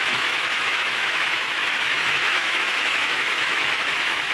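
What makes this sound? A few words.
applause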